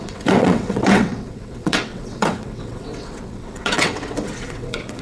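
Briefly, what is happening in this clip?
Scattered light clicks and clacks of cosmetics and the metal fold-out trays of an aluminium makeup case being handled.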